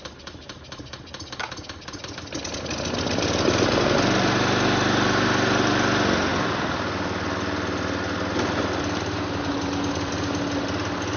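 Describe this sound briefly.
Ryobi self-propelled four-stroke petrol lawn mower engine being started.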